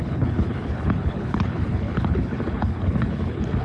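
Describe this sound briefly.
Aerial fireworks shells bursting in rapid succession.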